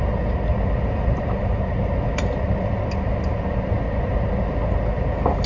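Steady low hum of a car's cabin, with a few faint clicks and gulps as soda is drunk from a plastic bottle.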